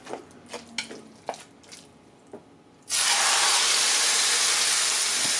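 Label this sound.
frying food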